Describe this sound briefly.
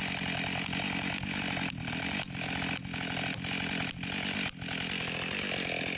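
Chainsaw running at high revs through wood.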